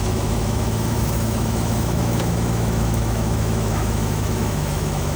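Car engine and tyre noise heard from inside the cabin while driving at a steady pace, a constant low hum over road rush.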